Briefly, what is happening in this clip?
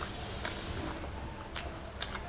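Eating rice and curry by hand: chewing a mouthful, with soft squishing of fingers mixing rice on the plate and a few short sharp clicks.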